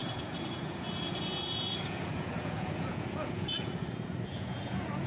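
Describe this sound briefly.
Road traffic.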